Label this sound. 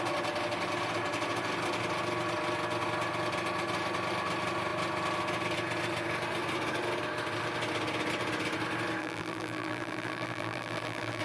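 snowmobile engine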